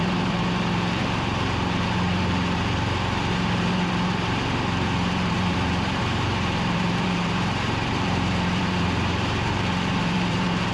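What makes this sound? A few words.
lawn tractor engine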